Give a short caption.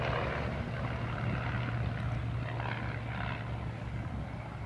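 Aerobatic propeller planes flying overhead, their piston engines droning.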